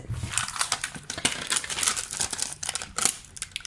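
Clear plastic stamp sheets crinkling as they are handled, a dense run of short crackles.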